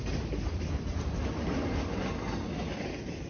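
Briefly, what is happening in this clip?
Freight cars of a CSX maintenance-of-way rail train rolling past at close range, wheels rumbling and clattering on the rails.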